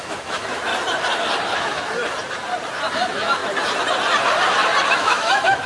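Audience laughing at a comedy scene: many voices chuckling together, swelling louder in the second half.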